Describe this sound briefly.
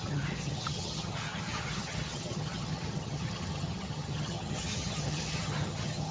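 Steady roadside background noise: a low traffic rumble under a constant high hiss.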